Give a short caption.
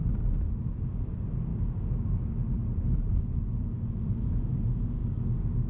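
Steady low rumble of a car being driven along a road, heard from inside the cabin.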